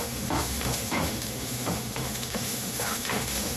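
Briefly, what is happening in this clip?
Garlic, onion and ginger sizzling in olive oil in a nonstick frying pan as a spatula stirs them, with frequent sharp scrapes and taps of the spatula on the pan.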